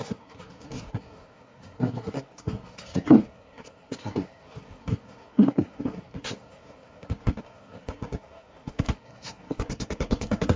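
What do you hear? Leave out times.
Knocks, taps and scraping from hands and a tool working on a plywood subwoofer enclosure.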